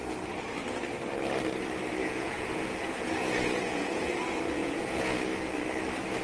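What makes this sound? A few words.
motorcycle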